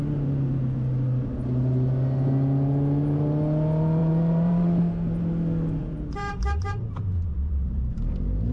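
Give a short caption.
Lotus Elise engine heard from inside the cabin, pulling up through the revs in repeated runs, the pitch dropping sharply at each upshift.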